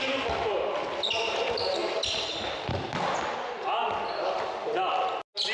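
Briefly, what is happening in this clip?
Handballs repeatedly bouncing and thudding on a wooden sports-hall floor and being caught and blocked, with indistinct voices, echoing in a large hall.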